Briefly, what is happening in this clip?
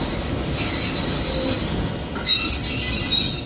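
Electric train of the Toyama Chihō Railway slowing to a stop, a high, steady squeal from the wheels and brakes over the low running rumble.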